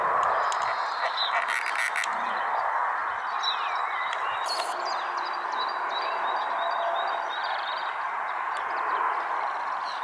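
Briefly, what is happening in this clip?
Small birds chirping and twittering over a steady rushing noise, with a few sharp clicks.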